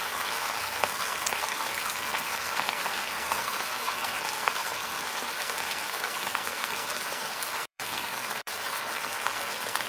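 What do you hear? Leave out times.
Bacon-wrapped pork tenderloin frying in oil in a metal skillet: a steady crackling sizzle.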